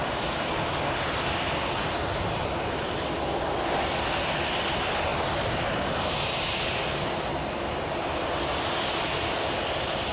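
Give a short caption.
Boeing 787-8 Dreamliner's jet engines running as the airliner rolls along the runway.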